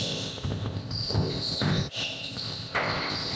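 Basketball play on a hardwood court: sneakers squeaking in repeated high squeals and the ball bouncing on the floor.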